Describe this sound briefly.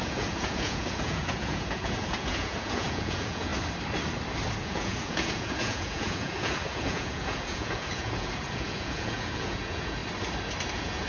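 BNSF mixed freight train's boxcars, covered hoppers and tank cars rolling steadily past, with a low rumble and clatter of steel wheels on the rails.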